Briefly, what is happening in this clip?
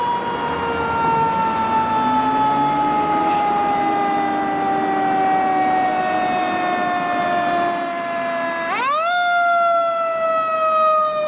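Federal Q2B mechanical siren on a fire engine responding code 3.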